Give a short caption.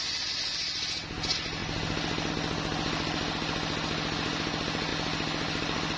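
A homemade engine-driven circular saw bench ripping a timber plank, with a steady high hiss of the blade in the wood.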